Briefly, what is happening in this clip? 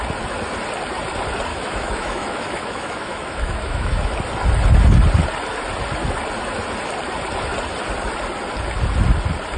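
Shallow waterfall running in a thin sheet over rock, a steady rushing splash.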